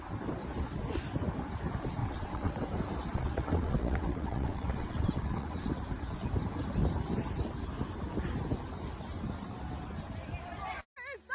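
A moving car heard from inside through a phone microphone: steady rumbling road and wind noise. It starts abruptly just after the start and cuts off abruptly near the end.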